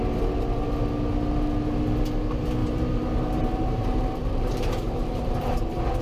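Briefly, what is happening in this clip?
Honda S2000's four-cylinder engine at racing speed, heard from inside the cabin.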